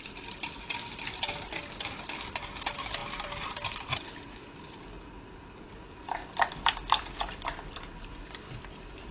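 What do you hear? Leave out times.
Wire whisk beating eggs and yolks for egg tart custard in a glass bowl.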